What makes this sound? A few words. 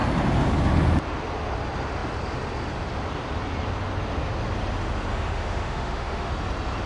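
dump truck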